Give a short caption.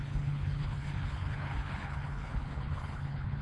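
Steady low hum of a road vehicle's engine idling close by, over a rumble of street traffic.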